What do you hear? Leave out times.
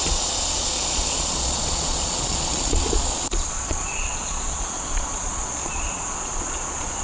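Insects singing in woodland: a steady high-pitched drone.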